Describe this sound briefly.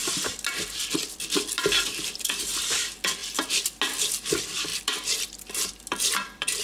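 Wet rinsed rice being stirred with a rice paddle in a rice cooker's nonstick inner pot: grains swishing and scraping, with frequent light clicks and knocks against the pot.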